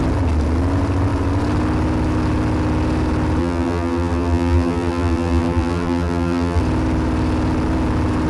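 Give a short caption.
Supercharged Ford engine of a flat-bottom hot rod boat running steadily while cruising.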